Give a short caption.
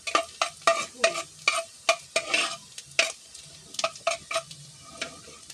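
Metal spoon stirring chopped onion frying in oil in a pot, scraping and clinking against the pot over a faint sizzle.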